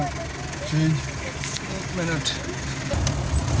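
Jeep engine running and tyres on a gravel track, heard from inside the jeep, with a low rumble that grows louder about three seconds in. Faint voices talk over it.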